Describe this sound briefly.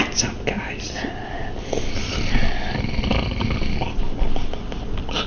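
Hushed, whispered talk, with a few short clicks.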